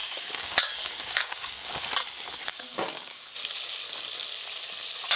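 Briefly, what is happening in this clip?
Steady sizzle of small fish frying in mustard oil in a wok.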